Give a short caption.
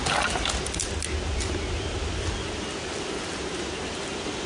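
Dry wooden sticks and twigs cracking and clattering as they are snapped by hand and laid onto a pile of kindling.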